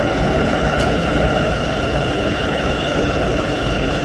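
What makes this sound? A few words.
metro train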